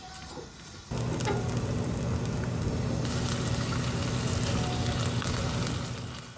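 Squid, garlic and green onions sizzling in oil in a frying pan while a silicone spatula stirs them. The frying turns louder and steadier about half a second in.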